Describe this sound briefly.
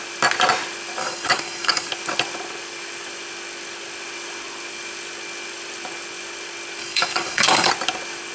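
Small metal hand tools clicking as wires are handled.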